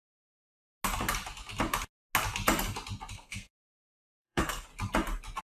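Computer keyboard being typed on: three runs of quick keystroke clicks, each lasting about a second, with silent gaps between.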